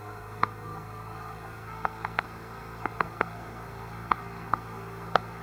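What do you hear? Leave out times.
Small boat's outboard motor running steadily under way.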